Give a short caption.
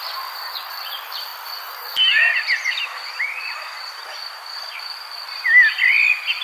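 A steady, high cricket trill with birds chirping over it in short rising and falling calls.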